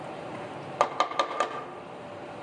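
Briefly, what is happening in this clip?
A metal spoon stirring a watery mix of beef, tomatoes and onions in a cooking pot.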